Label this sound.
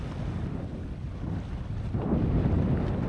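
wind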